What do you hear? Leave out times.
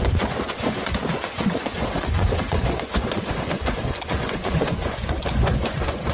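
A dog paddling and splashing hard in river water: a rapid, uneven run of splashes.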